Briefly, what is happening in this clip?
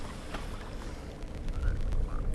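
Wind buffeting the microphone, with waves washing against shoreline rocks.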